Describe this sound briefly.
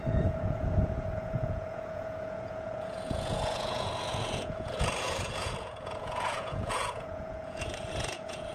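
Turning tool cutting a spinning wooden workpiece on an electric wood lathe.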